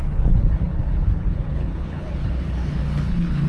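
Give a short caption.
Steady low drone of a motor vehicle engine amid city street noise.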